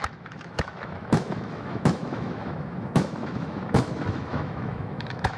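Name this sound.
fireworks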